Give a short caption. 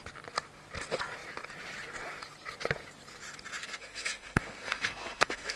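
Handling noises as an empty plastic tub is carried and set down.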